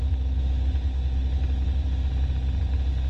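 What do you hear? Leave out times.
Piper Warrior's four-cylinder Lycoming engine and propeller droning steadily in flight, heard inside the cabin as a loud, even low hum.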